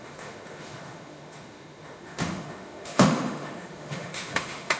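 Sharp clicks of a table tennis ball in play: a single click a couple of seconds in and a louder hit that rings on briefly. Near the end comes a run of sharp clicks about three a second.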